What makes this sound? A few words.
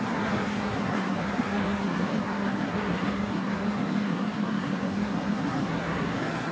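sports car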